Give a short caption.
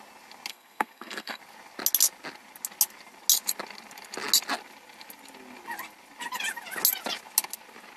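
Metal tongs clicking and clinking against the stainless steel inner pot of an electric pressure cooker as pieces of beef short rib are set into the broth. Under the clicks runs a faint steady bubbling from the boiling broth.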